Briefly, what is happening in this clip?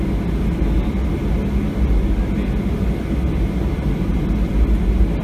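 Steady low rumble in the cabin of a Boeing 737-700 taxiing after landing, its CFM56-7B engines at idle.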